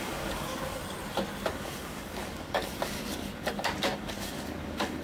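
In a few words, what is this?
meat handling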